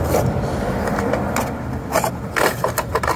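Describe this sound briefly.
Plastic toy garbage truck and small toy wheelie bins being handled.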